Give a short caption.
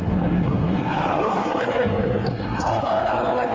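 Futsal play in an indoor hall: players' voices calling and shouting across the court.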